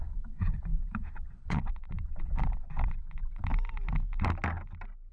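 Water sloshing and slapping against the hull and outrigger of a small outrigger boat, with irregular knocks and wind rumbling on the microphone.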